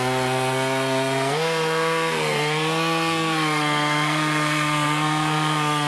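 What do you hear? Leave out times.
Stihl 044 two-stroke chainsaw with a carbide chain running at full throttle, bucking through a log. The engine holds a steady pitch under load.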